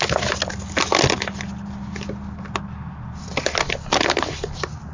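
A paper instruction sheet being unfolded and handled, crackling and rustling in two spells: through the first second and again around four seconds in.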